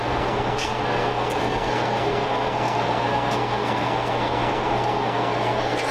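A loud, steady mechanical hum and rushing noise that does not change, with a few faint clicks over it.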